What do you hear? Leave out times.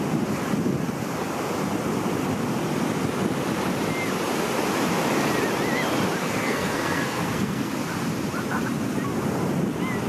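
Ocean surf breaking and washing over a rocky reef, a steady rushing, with wind buffeting the microphone.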